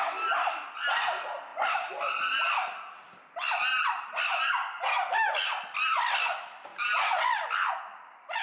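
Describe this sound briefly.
A group of chimpanzees calling loudly, several voices overlapping in a long run of repeated high calls.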